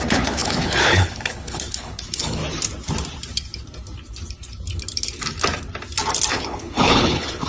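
Hands handling a blower motor's wiring harness: faint rustling of insulated wires with scattered light clicks and taps of the plastic connectors.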